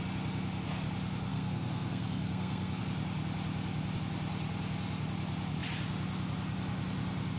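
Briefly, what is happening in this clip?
A small motor running steadily with a low hum.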